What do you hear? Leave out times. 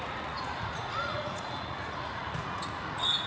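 Ambience of a crowded volleyball tournament hall: many voices chattering and calling out, volleyballs being hit, and short shrill squeaks now and then.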